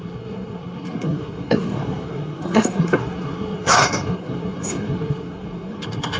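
Metal spatula scraping and knocking inside a plastic bottle of anhydrous magnesium sulfate powder, digging out powder settled at the bottom. A few separate scrapes and clicks, the loudest about four seconds in, then a quick run of small ticks near the end.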